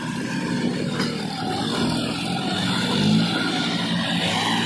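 Sonalika 35 DI tractor's three-cylinder diesel engine running under load as it pulls a trolley heaped with wet mud, with a brief rise in revs about three seconds in.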